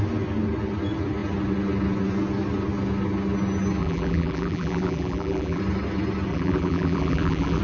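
Scania DC9 five-cylinder diesel engine of a Scania K310 articulated city bus running steadily, heard from inside the bus, growing a little louder near the end.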